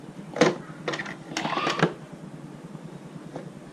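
Screw-down lid of a plastic waterproof battery box being fastened by hand: a few sharp plastic clicks and a brief rising scraping creak, all within the first two seconds.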